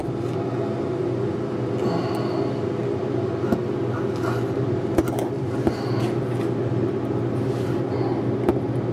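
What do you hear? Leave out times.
Stick-welding arc from a 6010 electrode running the open root pass on pipe, uphill: a steady buzzing hum with scattered sharp pops and crackles.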